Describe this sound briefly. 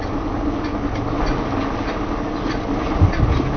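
Mountain bike rolling along a road.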